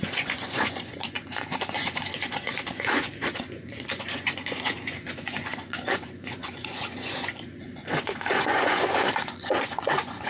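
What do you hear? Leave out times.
A dog eating a chicken, rice, carrot and watermelon mix from a plastic bowl.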